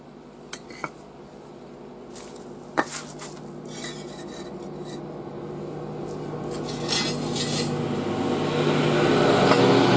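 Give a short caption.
Clay bricks and a steel plate being set down on paving stones.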